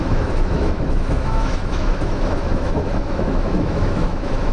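Shonan Monorail Series 5000 suspended monorail car running along the line, a steady loud rumble heard from inside the car.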